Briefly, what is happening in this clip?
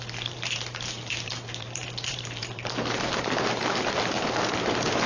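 Audience clapping.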